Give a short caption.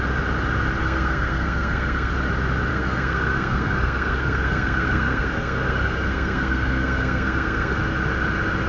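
Robin DR400 light aircraft's piston engine and propeller running steadily in cruise flight, heard from inside the cockpit.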